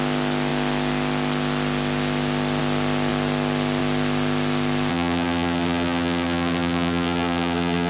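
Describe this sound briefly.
Steady electrical mains hum, several tones held together, over an even hiss: the background noise of a silent ciné film transferred to video.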